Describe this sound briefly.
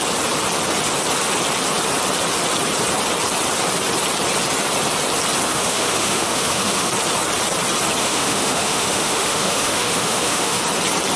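Steady hiss of rain at an even level, with no pitch or rhythm and an occasional faint tick.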